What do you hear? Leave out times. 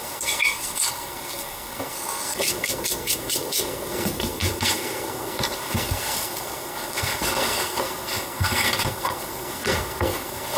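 Salt-bread dough being divided and rounded by hand on a silicone baking mat: soft rubbing and patting.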